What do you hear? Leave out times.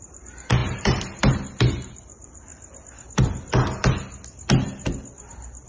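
A baby's hands slapping and banging on a plastic high-chair tray: about ten sharp knocks in three quick bursts.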